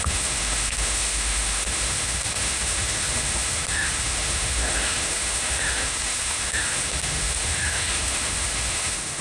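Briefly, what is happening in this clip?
Food frying in a pan.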